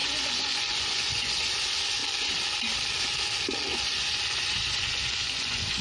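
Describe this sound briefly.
Mint and coriander leaves sizzling in hot oil with fried onions in a large aluminium pot, stirred with a metal slotted ladle that scrapes the pot.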